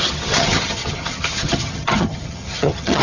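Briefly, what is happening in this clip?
Scattered light knocks and handling sounds of things being moved about.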